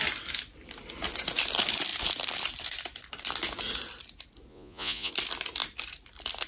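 A 1991 Pro Set golf card pack's wrapper crinkling and tearing as it is worked open by hand, in irregular bursts with a short pause about halfway through.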